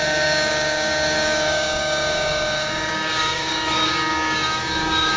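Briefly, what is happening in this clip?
Radio-controlled model helicopter in flight: a steady whine of its engine and rotor, made of several held tones.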